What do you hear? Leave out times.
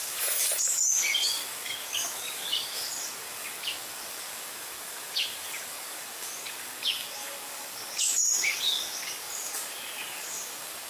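Outdoor ambience.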